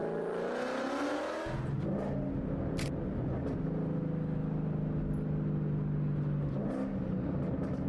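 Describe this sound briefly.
V8 muscle car with a resonator and muffler delete accelerating.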